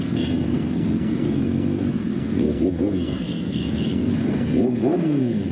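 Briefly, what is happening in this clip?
Kawasaki Z800's inline-four motorcycle engine running under way.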